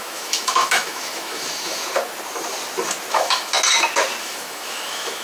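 Small metallic clicks and taps of a screwdriver working on a wall outlet's terminal screws and wires: a couple about half a second in, then a short cluster a little past the middle.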